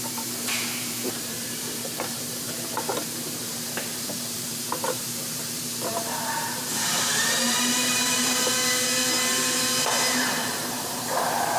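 Scattered light metallic clinks of hand tools on a C-130J propeller hub, over a steady hiss. About halfway through, a loud, high mechanical whine starts and runs for about three seconds, and a lower steady machine noise follows near the end.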